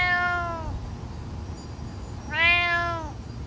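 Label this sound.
cat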